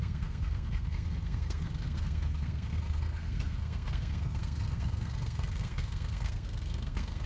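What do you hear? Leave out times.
Vintage farm tractor engine idling steadily, with a low, even running sound.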